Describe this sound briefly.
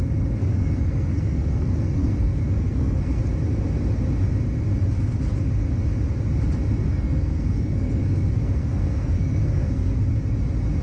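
Steady cabin noise of an Airbus A320 in flight: a constant low rumble of engines and airflow, heard from a window seat over the wing.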